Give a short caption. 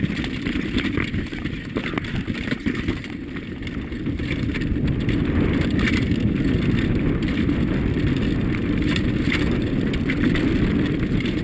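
Wind buffeting the microphone of a camera on a mountain bike riding fast down a dirt forest trail, with the rumble of the tyres and scattered clicks and knocks as the bike rattles over stones and roots.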